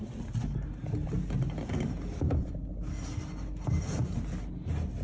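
Fabric rustling as a cotton tea towel is handled over a bowl of proofing dough, with a few soft knocks, the loudest about two and a half seconds in and another near four seconds.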